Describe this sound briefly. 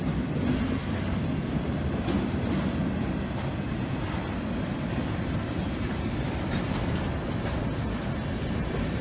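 Hopper cars of a long freight train rolling past at a grade crossing: a steady rumble of steel wheels on the rails, with a few sharp clanks and knocks from the cars now and then.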